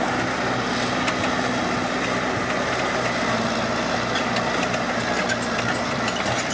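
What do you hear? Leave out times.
Caterpillar crawler's diesel engine running steadily as the tracked machine pushes through brush, a constant drone.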